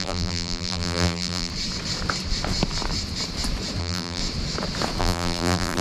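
Cicadas singing in a steady, high-pitched chorus, with scattered crackles of branches and loose stones as a climber works his way down through scrub on a rope.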